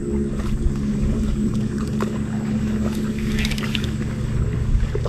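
Bass boat's electric trolling motor running with a steady hum, dropping out briefly near the end, with a few light clicks on board.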